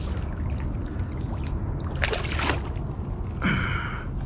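Water sloshing and splashing as a hooked sheepshead is reeled to the surface beside a kayak and lifted out, with a short splash about halfway through and another brief burst near the end, over a steady low rumble.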